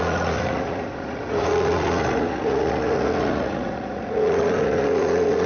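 Compact John Deere diesel tractor running under load as it backs up and strains against a buried brush pile held in its front loader, a whine rising and falling in several pulses. It is not getting enough traction to pull the pile loose.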